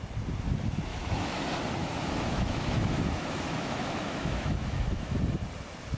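Ocean surf breaking and washing against lava rock, with wind buffeting the microphone in low, gusty rumbles. A broader rushing wash of surf swells from about a second in and eases off past the middle.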